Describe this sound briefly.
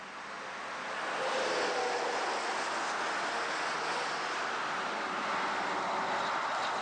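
Volvo heavy truck passing close on a highway.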